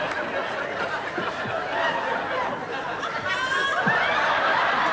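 Audience laughing, growing a little louder about four seconds in.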